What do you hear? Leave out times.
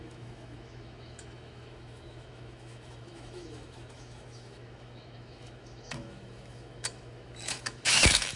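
Cordless DeWalt impact wrench hammering the impeller nut tight onto the pump shaft.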